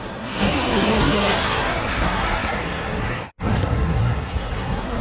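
Wind buffeting an action-camera microphone over small waves washing against shore rocks and sand. The noise gets louder about half a second in and cuts out for an instant about three and a half seconds in.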